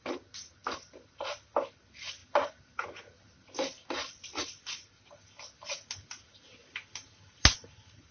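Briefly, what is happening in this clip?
A slotted spatula knocking and scraping against a nonstick kadhai while whole spices are stirred in oil.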